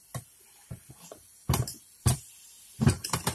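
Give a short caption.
Mamod toy steam traction engine's single oscillating cylinder running with a rapid mechanical beat.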